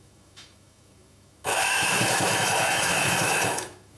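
Domestic sewing machine running in a short burst of stitching, about two seconds long, starting a little over one and a half seconds in and stopping just before the end, as lace trim is sewn along a blouse neckline.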